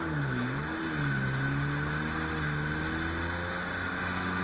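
Jet ski engine under way on the sea: the engine note drops briefly about half a second in as the throttle eases, then climbs back and rises slowly as it speeds up again, over a steady hiss of rushing water and spray.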